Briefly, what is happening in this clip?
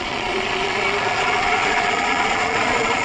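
A fire truck driving past close alongside, heard from inside a car: its engine and road noise swell to a peak as it draws level, with a slowly rising drone.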